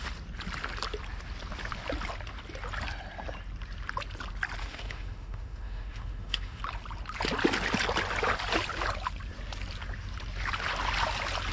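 Shallow lake water sloshing and splashing at the bank, with scattered small knocks and clicks, as a carp is handled and slipped back into the water. The splashing grows louder about seven and a half seconds in and again near the end.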